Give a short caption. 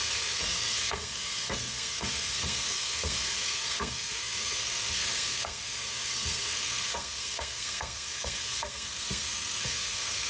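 Ground beef sizzling in a hot frying pan while a wooden spoon chops and stirs it.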